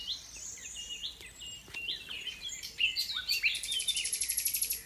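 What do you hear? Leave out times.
Common nightingale singing.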